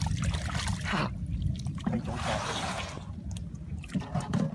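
Shallow muddy water sloshing and splashing as hands and a leg move through it, groping for fish. A short sharp thump about four and a half seconds in is the loudest sound.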